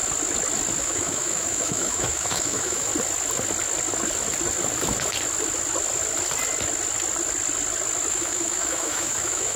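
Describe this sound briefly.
Steady, high-pitched drone of insects calling without a break, with a few faint, scattered knocks.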